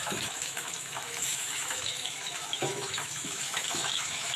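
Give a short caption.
Pieces of turmeric-rubbed ribbonfish sizzling steadily as they fry in hot mustard oil in a kadai, with a few short clicks as more pieces go into the pan.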